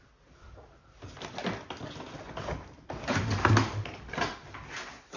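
Cardboard packaging being handled: a cardboard insert tray lifted out of a monitor's shipping box, with irregular scrapes, rustles and knocks, loudest about halfway through.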